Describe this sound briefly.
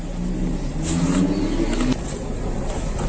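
Engine and road noise heard from inside the cab of a moving truck, a steady low hum.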